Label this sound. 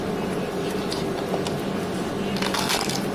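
rusk handling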